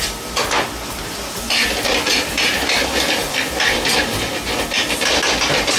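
Metal tongs and a spatula clattering and scraping against a metal frying pan as chopped vegetables are stirred, in irregular clicks and knocks.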